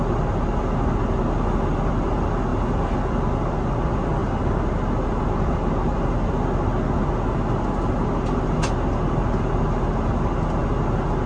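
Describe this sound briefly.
Steady cabin noise of an Airbus A330-900neo in flight: an even rush of airflow and engine noise that holds constant.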